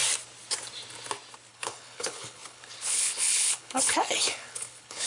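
Hands rubbing and pressing glued paper down flat onto a cardboard cereal box: dry swishes of palm on paper, with a few light clicks and taps in between.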